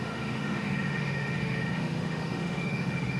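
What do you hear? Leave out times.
Union Pacific diesel locomotives moving slowly through a grade crossing.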